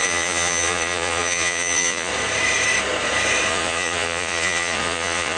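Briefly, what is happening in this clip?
Wood lathe running while a hand-held turning chisel cuts into a spinning wooden table-leg spindle, a steady scraping of steel on wood over the lathe's hum.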